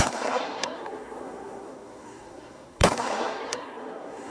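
Two pistol shots from a Glock, about three seconds apart, each trailed by a long echo and followed by a faint click. Each shot comes after a slow, deliberate trigger press that takes up the slack and then breaks the wall of the trigger.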